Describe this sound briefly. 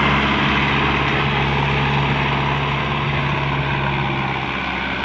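Mahindra Arjun 605 DI tractor's diesel engine running under load while pulling two heaped trailers.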